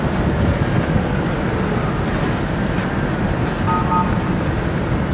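Road and engine noise from inside a moving car in slowing highway traffic, with wind on the microphone; the engine note falls gently early on. Two short beeps come about three and a half seconds in.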